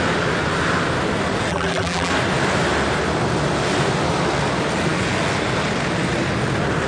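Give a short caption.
Several pit bike engines racing, revving up and down as the riders take the jumps and turns, their engine notes overlapping with no break.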